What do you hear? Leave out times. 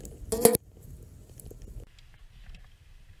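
Rustling, scraping and clicking of climbing rope and harness gear being handled, with boots and kit brushing the wall.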